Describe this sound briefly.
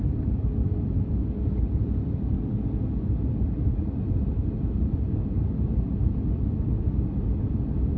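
Steady cabin noise of an Airbus A320 airliner in flight: a continuous low rush of airflow and engine drone, even in level throughout.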